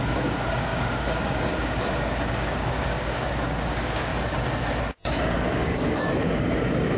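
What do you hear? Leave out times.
Battered chicken pieces deep-frying in hot oil in a steel wok: a dense sizzle and crackle over a steady low roar from the commercial gas wok range.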